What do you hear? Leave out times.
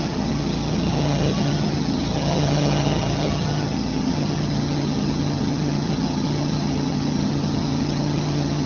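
Cub Cadet riding lawn tractor's engine running under load while it pulls a truck on a tow strap. It runs steadily, its pitch shifting a few times.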